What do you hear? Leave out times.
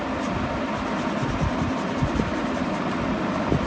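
Colour pencil shading on paper: faint, steady scratching of light strokes.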